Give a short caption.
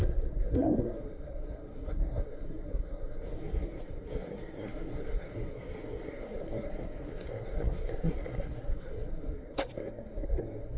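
Strong wind buffeting the microphone, with rustling and knocking as gear is handled at an open van door.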